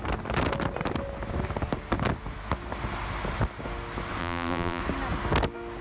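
Wind buffeting the microphone over the low rumble of a moving car, in irregular gusts.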